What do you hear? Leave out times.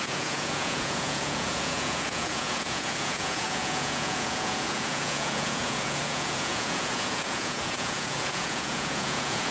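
Steady machine noise from a motor-driven roller glue-coating machine running as foam shoe-tongue pads are fed across its glue roller, amid the general din of factory machinery, with a faint low hum.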